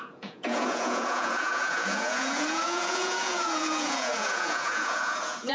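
Vitamix high-speed blender starts about half a second in and runs for about five seconds, blending a thick avocado crema; its motor pitch rises and then falls again before it cuts off.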